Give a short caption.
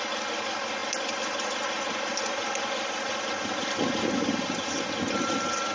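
A steady mechanical drone, like an engine running.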